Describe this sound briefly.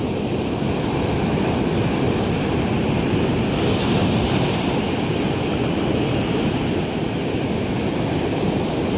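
Ocean surf breaking on a sandy beach: a steady wash of waves.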